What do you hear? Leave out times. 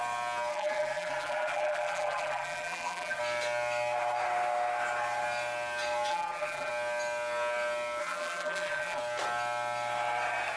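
Corded electric hair clippers running with a steady buzz while shaving hair off a head, with a few light clicks.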